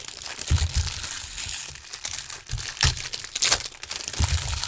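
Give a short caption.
Foil wrappers of Bowman Chrome trading-card packs being torn open and crinkled by hand.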